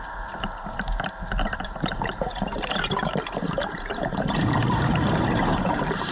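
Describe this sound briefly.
Scuba diver breathing through a regulator, heard underwater.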